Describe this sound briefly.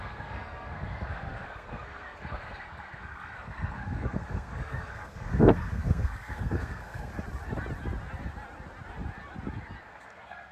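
A huge flock of snow geese calling in flight overhead, a continuous din of many voices. Low buffeting rumbles come and go over it.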